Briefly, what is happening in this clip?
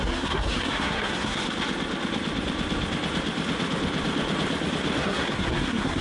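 Kaman K-MAX (K-1200) helicopter's intermeshing twin rotors beating in a rapid, even chop over the steady whine of its turbine as it lifts off and climbs away.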